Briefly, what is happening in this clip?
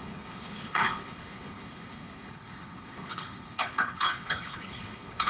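Metal clanks and clinks from a pickup's swing-out spare-tire carrier and its latch hardware at the rear bumper as it is shut and secured.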